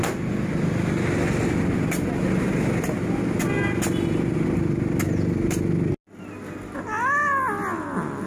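Machete chopping a green coconut: a few sharp knocks over a steady traffic hum. After a sudden cut, a cat sick with feline calicivirus gives one long meow that rises and falls as its mouth is held open.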